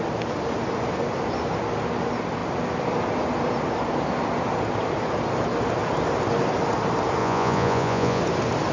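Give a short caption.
Summer countryside ambience: a steady chirring of insects over vineyards and fields.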